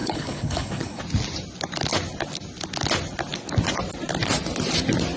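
Footsteps crunching on a pier walkway, irregular gritty clicks and scuffs, with a low rumble of wind on the microphone.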